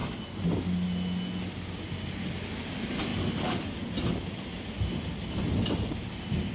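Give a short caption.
Mercedes-Benz Econic refuse lorry with a Geesink rear-loader body.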